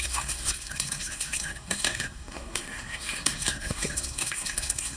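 Metal spoon stirring a thin sauce in a glass bowl, with many light clinks and scrapes against the glass.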